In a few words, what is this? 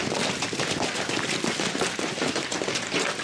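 footsteps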